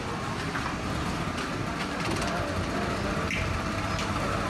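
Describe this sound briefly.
Speedboat outboard motors running at low speed as the boat manoeuvres away from the jetty.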